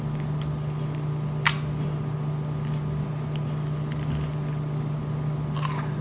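A crisp lemon macaron shell cracking once as it is bitten, about one and a half seconds in, over a steady low electrical hum.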